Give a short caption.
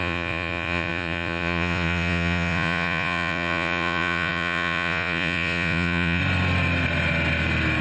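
Stock car's engine heard from inside the cockpit at racing speed.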